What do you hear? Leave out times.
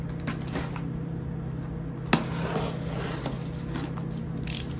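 Cardboard box being opened by hand: a small blade scraping along the packing tape.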